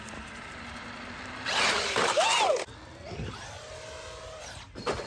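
Traxxas Maxx RC truck's electric motor whining as it is throttled up, loudest about two seconds in with the pitch rising and falling, then a steadier whine. A sharp thump near the end.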